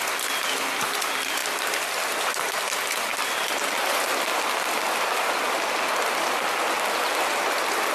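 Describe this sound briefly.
Footsteps on wet leaf litter, irregular crunches and snaps, over a steady patter of rain on the forest floor.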